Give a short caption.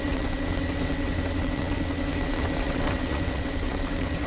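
Twin electric motors and propellers of a MyTwinDream FPV plane in flight, droning steadily over heavy wind rush on the onboard microphone.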